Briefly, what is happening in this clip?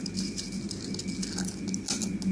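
African grey parrot cracking sunflower seeds with its beak and rummaging through the husks in a ceramic bowl: soft crackling and rustling with a few sharp cracks spread through it.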